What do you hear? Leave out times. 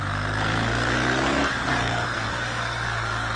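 BMW R 1200 GS air/oil-cooled boxer twin running under way.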